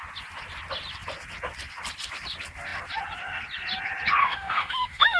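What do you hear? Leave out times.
Border Collie puppies whining and yipping.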